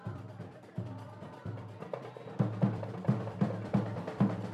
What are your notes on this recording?
Traditional instruments (qraqeb, drums, trumpets), voices. Tech Note : Sony PCM-D100 internal microphones, wide position.